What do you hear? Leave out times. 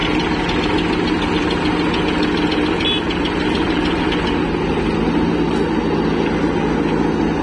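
Diesel engines running steadily.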